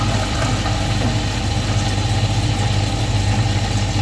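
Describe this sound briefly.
Bosch front-loading washing machine running a hot drum-cleaning wash: a steady motor hum with water sloshing in the turning drum.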